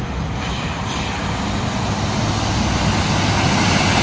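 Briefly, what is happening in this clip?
Outdoor rushing noise of running floodwater and wind on the microphone.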